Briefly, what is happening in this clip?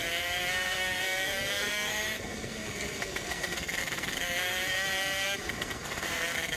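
Modena Engines 125 cc KZ two-stroke shifter-kart engine at full race pace, heard from on board. Its pitch climbs in repeated rising sweeps as it is taken up through the gearbox, falls away into the corners, and climbs again on the exits.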